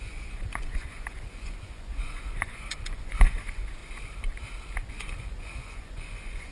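Scrambling on a rock face: wind rumbling on the microphone, with a few sharp knocks and scrapes of hands and feet on rock, the loudest just before three and a half seconds in.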